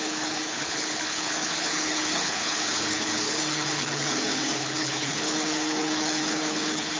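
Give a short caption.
Tormach PCNC 1100 CNC mill cutting a UHMW polyethylene disc, with a shop vacuum running and its nozzle held at the cut to pull away chips. A steady hum carries shifting, stepping motor tones as the machine moves through the pattern.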